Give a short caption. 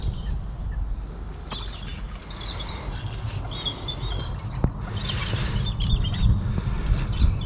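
Small birds chirping and singing over a steady low rumble of wind on the microphone.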